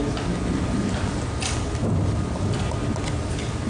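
Stylus tapping and scratching on a tablet screen while writing, a few irregular light ticks over a low room hum.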